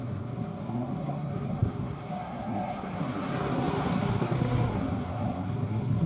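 Low, steady engine rumble that swells briefly in the middle, over a railway level-crossing warning signal alternating between two notes, each held about half a second.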